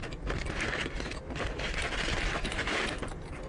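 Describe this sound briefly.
Close-up eating sounds: crunchy bites into fried chicken and chewing, with many short crackles and mouth clicks throughout.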